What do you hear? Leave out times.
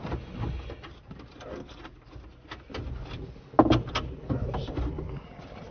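A plastic dash trim panel being handled and fitted into a Freightliner truck's dashboard: irregular light clicks, taps and scrapes of plastic.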